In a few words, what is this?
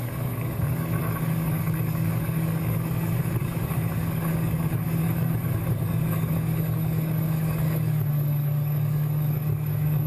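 jet ski engine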